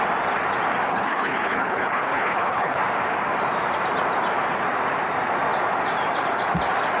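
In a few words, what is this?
outdoor ambience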